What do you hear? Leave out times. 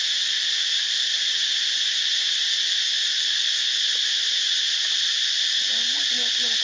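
Steady high-pitched drone of a forest insect chorus, with a few short low calls or voices breaking in now and then.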